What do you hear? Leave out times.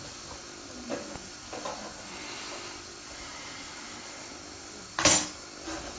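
Samsung WW80J5555FWEU front-loading washing machine washing on its Delicates 40 °C cycle.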